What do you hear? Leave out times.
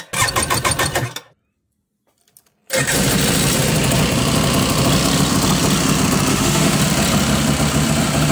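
Yamaha Superjet 650's two-stroke twin being cranked over by its electric starter in two short bursts.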